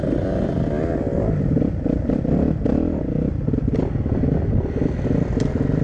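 Motocross bike engine running close up at low revs as the bike pulls away and rolls across grass, its note wavering up and down with the throttle, with a few short knocks from the bike.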